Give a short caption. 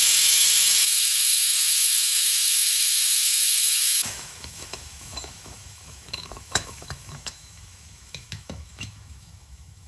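Pressure cooker venting steam through its valve.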